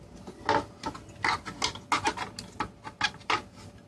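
Hard drive dock's circuit board being pressed back into its plastic enclosure, making an irregular run of about a dozen sharp clicks and taps.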